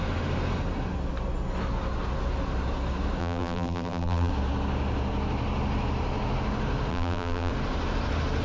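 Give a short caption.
Inside the cab of a dump truck under way, its Cummins X15 diesel runs steadily, the engine note stepping up and down as gears are changed.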